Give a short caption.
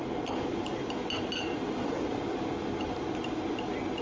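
A knife blade clinking against a ceramic plate as it cuts through pancakes.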